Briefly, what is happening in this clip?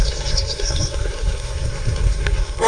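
Water trickling from a small mountain stream.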